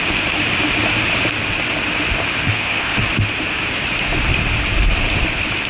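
Steady rain of a thunderstorm falling on the forest, a continuous hiss, with a few dull low thumps around the middle.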